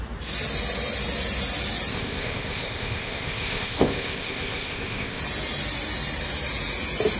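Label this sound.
aerosol spray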